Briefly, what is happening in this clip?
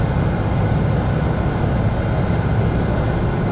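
Steady, loud rushing noise with no distinct events and no change in level.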